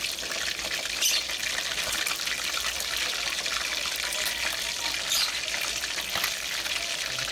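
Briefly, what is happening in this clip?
Chicken pieces frying in hot oil in a wok: a steady crackling sizzle, with a few sharp clicks as tongs knock the pan while turning the pieces.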